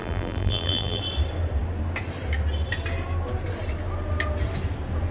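Tableware clinking: a steel serving bowl and spoon knocking against plates as food is served, a few sharp clinks with a short metallic ring about half a second in, over a steady low hum.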